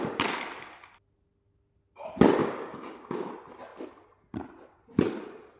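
Tennis ball being struck by rackets and bouncing on the court during a rally: sharp pops every second or so, each followed by an echoing tail.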